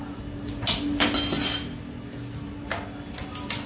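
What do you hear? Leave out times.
Metal-on-metal clicks and clinks from hand work on a bicycle's rear derailleur.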